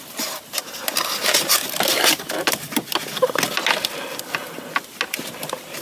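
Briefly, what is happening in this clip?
Hands handling and routing charger wiring: scattered small clicks, taps and rustles of cable and plastic.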